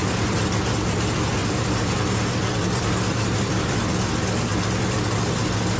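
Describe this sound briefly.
A ProCharger-supercharged drag car's engine idling loudly, heard from inside the cockpit.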